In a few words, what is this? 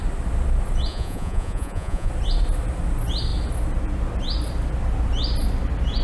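bird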